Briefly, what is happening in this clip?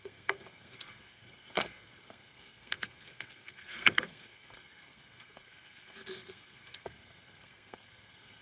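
Kindling snapping and crackling as a small campfire is started: about a dozen sharp snaps at irregular gaps.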